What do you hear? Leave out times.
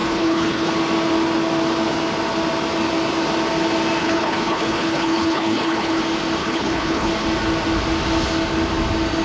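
Boeing 767-300 airliner's jet engines running at taxi power: a steady whine over a strong hum.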